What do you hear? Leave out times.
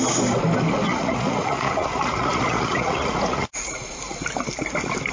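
Underwater scuba diving sound: a diver's regulator breathing.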